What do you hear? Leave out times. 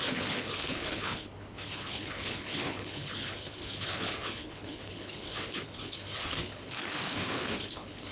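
Dry hay rustling and a plastic bag crinkling as hands stuff hay into a plastic hay ball.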